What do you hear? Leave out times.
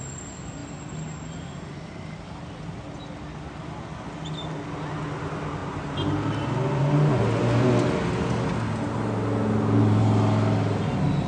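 Lamborghini supercars driving past one after another, their engines running at low revs.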